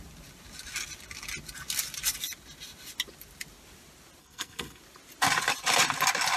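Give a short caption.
Close-up eating sounds: chewing a McDonald's Quarter Pounder and handling its paper wrapper.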